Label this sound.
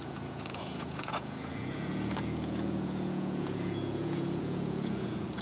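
vehicle engine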